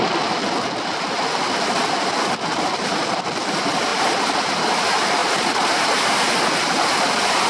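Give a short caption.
Heavy wind buffeting on a shoulder-mounted microphone while riding a Honda PCX 125 scooter at road speed, covering the engine.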